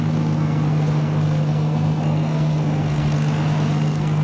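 Supermarine Spitfire's Rolls-Royce Merlin V12 engine running steadily at low power while taxiing, an even deep drone.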